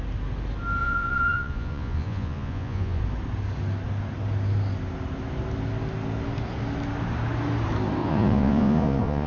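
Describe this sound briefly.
City street traffic.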